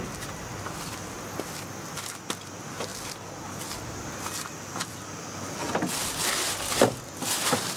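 Camping gear and wooden boards knocking and clattering as they are handled and loaded into a wooden hand cart, with scattered clicks. The knocks come thicker and louder, with some rustling, in the last couple of seconds.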